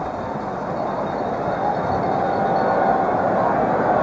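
Football stadium crowd cheering, growing a little louder: the home crowd reacting to a fourth-down pass breakup at the goal line.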